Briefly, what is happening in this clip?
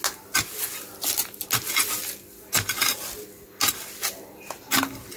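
Hand hoe with a metal blade chopping and scraping into dry, stony garden soil, breaking it up for sowing.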